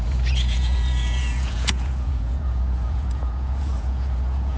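Baitcasting reel in use while flipping: a brief whir of the spool turning between two sharp clicks, the second about two seconds in. Under it is a steady low rumble.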